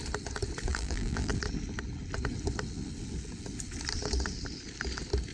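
Mountain bike rolling down a dirt singletrack: a steady low rumble of tyres on dirt and wind, with frequent sharp clicks and rattles from the bike as it goes over bumps.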